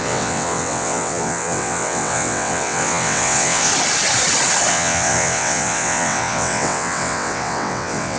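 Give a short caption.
Shallow river rapids rushing over rocks: a steady wash of moving water.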